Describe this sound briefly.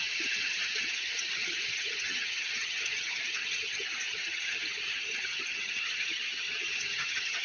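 Steady, high-pitched forest background hiss with a thin held tone running through it, unchanging throughout.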